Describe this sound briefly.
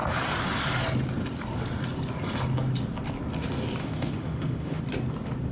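A person chewing a mouthful of food up close, with wet smacking and frequent short mouth clicks.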